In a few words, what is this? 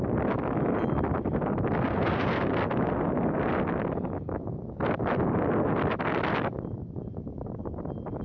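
wind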